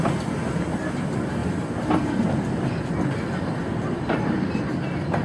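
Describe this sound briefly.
Vintage passenger carriages rolling away behind a steam locomotive, wheels clacking over the rail joints with brief flange squeals, the rumble slowly fading as the train draws off.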